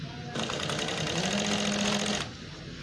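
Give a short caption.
Industrial sewing machine stitching decorative cord trim onto fabric.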